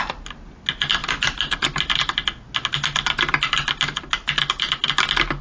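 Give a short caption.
Typing on a KBDfans Tofu 60% aluminium mechanical keyboard fitted with stock, unlubricated SP-Star Nana 65 g linear switches on an aluminium plate, with GMK keycaps.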